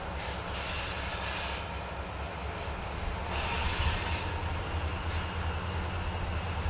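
Distant freight train's diesel locomotives approaching: a low, steady rumble that grows a little louder about halfway through.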